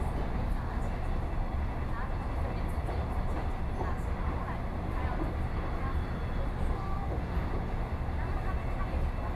Taoyuan - In the compartment
from Yangmei Station to Fugang Station, Sony PCM D50+ Soundman OKM II